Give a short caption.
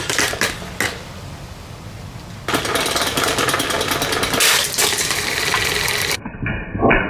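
Rapid, continuous clattering and knocking from an Impress table fan being destroyed.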